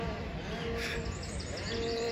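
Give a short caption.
Outdoor animal chorus: many repeated low calls overlapping one another, with birds chirping and singing above them.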